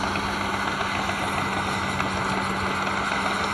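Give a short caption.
Komatsu D65PX crawler dozer's diesel engine running steadily under load as it pushes soil, with clanking from its steel tracks. The sound fades gradually as the dozer moves away.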